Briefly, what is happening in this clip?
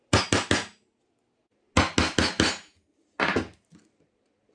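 Woodworking hand work on a bench: a chisel and other tools and wooden pieces knocked, scraped and set down, making irregular clicks, taps and short scrapes.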